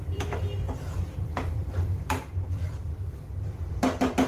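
A spatula stirring fresh cashews through a thick masala in a non-stick kadai, knocking against the pan about every second, then a quick run of four or five sharper knocks near the end.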